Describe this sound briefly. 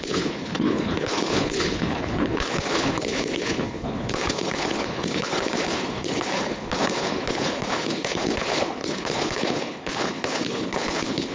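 Aerial fireworks bursting overhead in rapid succession: a dense, continuous run of bangs and crackling.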